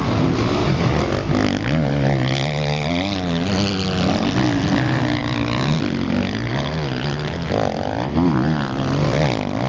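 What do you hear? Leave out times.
Several open-class (MX1) motocross bikes racing past, their engines revving hard and easing off through corners, with the pitch constantly rising and falling as the bikes overlap.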